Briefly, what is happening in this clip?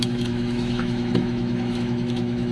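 Thin metal pick scraping and clicking along the edge of a Samsung Galaxy Tab A7 Lite's frame, working out broken screen remnants.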